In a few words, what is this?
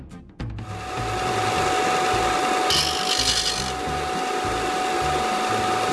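sander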